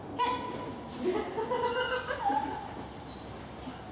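A dog barking: one sharp, high-pitched yip about half a second in, then a string of pitched yelping cries rising and falling that die away by about three seconds in.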